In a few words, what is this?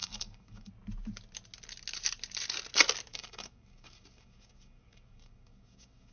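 card pack wrapper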